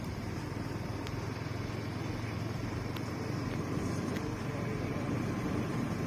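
Steady wind noise on the microphone over an even low hum, as from moving along outdoors.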